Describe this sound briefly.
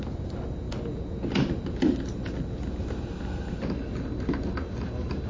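Light knocks and clicks from a refrigerator's rear access panel being set against the cabinet and fastened with a nut-driver screwdriver.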